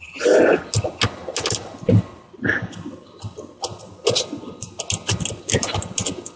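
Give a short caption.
Scattered light clicks and ticks of hands and a small screwdriver working the metal and plastic of a laptop's LCD panel and lid frame as the panel's mounting screws are taken out.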